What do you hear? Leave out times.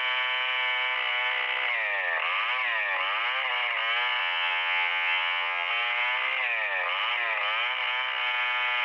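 Stihl 070 two-stroke chainsaw running under load while ripping lengthwise through a hardwood merbau log.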